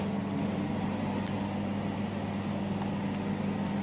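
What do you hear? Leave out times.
A steady low hum throughout, with a few light clicks and taps scattered through it.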